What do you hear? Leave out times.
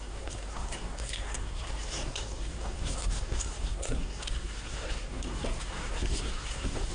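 Close-up eating sounds: chewing and lip smacking, and fingers mixing rice on steel plates, with bites into fried brinjal pakoras. Many small clicks are scattered throughout over a steady low hum.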